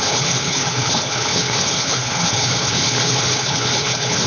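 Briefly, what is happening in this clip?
Chopped vegetables sizzling in a stainless steel saucepan on an induction cooktop: a steady hiss.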